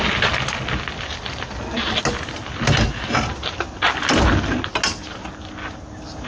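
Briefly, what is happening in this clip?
A metal hand truck and a large home appliance being handled on gravel: shuffling and scraping.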